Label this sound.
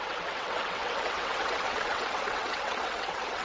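running water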